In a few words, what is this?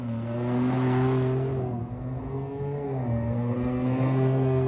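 car exhaust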